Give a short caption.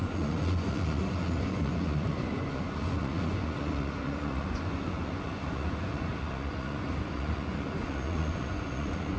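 Alstom R160A New York City Subway car running along the rails, heard from inside the car: a steady rumble of wheels and running gear.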